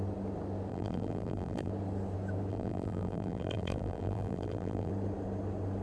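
A boat's motor running at a steady pitch while the boat is underway, a constant low hum. A few faint clicks about one and a half and three and a half seconds in.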